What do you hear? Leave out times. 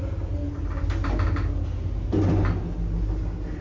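ZREMB passenger lift car travelling up the shaft.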